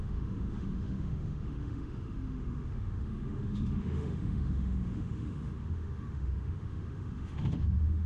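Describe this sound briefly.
IvecoBus Urbanway 12 Hybrid city bus running with a steady low rumble and faint whines that slowly rise and fall in pitch.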